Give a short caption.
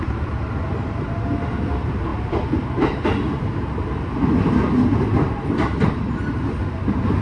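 Electric commuter train running.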